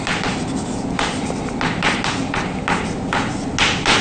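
Chalk writing on a chalkboard: a string of short, sharp, irregular taps and scrapes as letters are formed.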